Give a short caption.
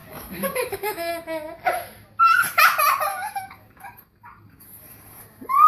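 A girl laughing hard in several fits of giggling.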